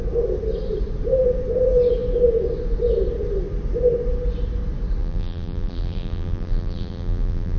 10:26 Berlin Bürknerstr., backyard window - Hinterhof / backyard ambience
it was meant as a test, but these both pidgeons communicating are worth to keep.